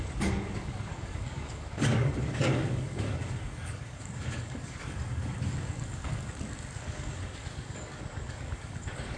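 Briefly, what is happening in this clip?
Low, gusting rumble of wind on the microphone.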